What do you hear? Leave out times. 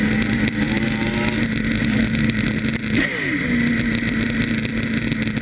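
Dragster's engine running at idle, close to the microphone.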